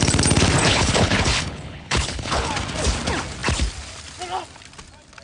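Belt-fed machine gun firing a long burst of rapid automatic fire for about two seconds, followed by scattered single shots as the firing dies down.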